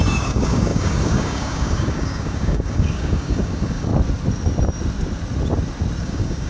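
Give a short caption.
Wind rushing over the microphone with engine and road noise while riding a motorcycle along a busy road with traffic around, steady throughout.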